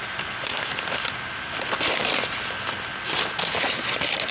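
Paper crinkling and rustling in short spells as a letter is handled and unfolded from its envelope, with a sharp crackle less than a second in and a busier run of rustles near the end.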